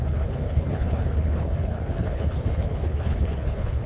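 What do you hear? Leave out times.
Footsteps and light tapping of a person and a small dog walking on a paved path, over a steady low rumble.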